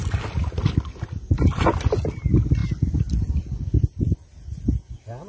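Water splashing and sloshing against a wooden canoe as a hooked tambaqui is fought on a pole line, with irregular low knocks and rumble; a sharper splash comes about a second in. A short voiced grunt is heard near the end.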